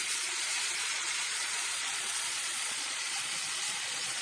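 Sliced onions sizzling in hot oil in a kadai as they brown: a steady, even hiss.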